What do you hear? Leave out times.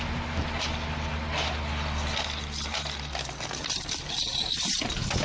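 Steady low engine hum with scattered sharp clicks.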